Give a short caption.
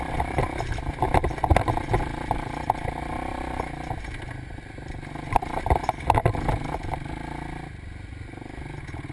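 Dirt bike engine running as the bike is ridden along a rough trail, revving up and dropping back with the throttle, with clattering knocks from the bike jolting over bumps.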